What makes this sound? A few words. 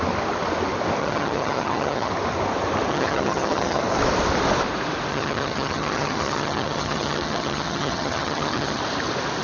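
creek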